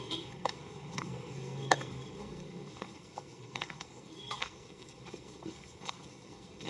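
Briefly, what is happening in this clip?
A silicone spatula knocking and scraping against a glass mixing bowl while whipped egg whites are folded into sponge cake batter. It makes irregular clicks, a few with a short glassy ring, over a low steady hum.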